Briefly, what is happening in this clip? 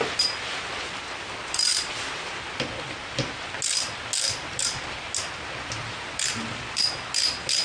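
Sharp metallic ratchet-like clicks as a part is worked by hand in the open crankcase of a Honda Super Cub C90 engine. A few scattered clicks come first.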